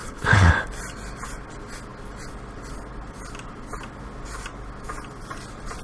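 Paintbrush scrubbing acrylic paint across a painting panel: a run of soft, irregular scratchy strokes.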